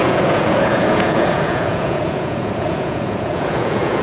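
Noisy rushing rumble like a rollercoaster or train running on rails, with no tune over it. It eases off in the middle and builds again near the end.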